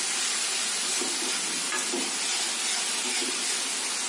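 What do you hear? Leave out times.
Tomato masala sizzling in oil in a steel kadhai, with a metal slotted spoon scraping and clicking against the pan.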